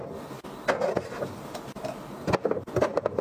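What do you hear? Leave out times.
Items being handled and set down on a cabinet top and into a clear plastic storage box: a string of light knocks, clicks and scrapes of plastic and a metal tin.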